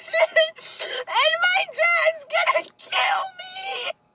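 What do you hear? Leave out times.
A woman crying and wailing in a high-pitched voice, broken into many short sobs and cries with quick breaths between them.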